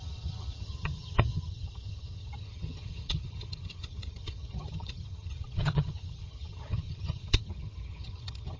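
Metal spoon clinking and knocking against an aluminium pan as chopped turkey meat is stirred, with scattered sharp knocks, the loudest about five and a half seconds in.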